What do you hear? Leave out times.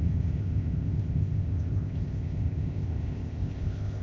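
Heavy farm machinery engine running at a steady low drone.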